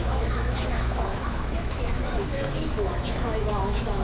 Houlong Station, 苗栗縣後龍鎮 - walking in the Station
walking in the Station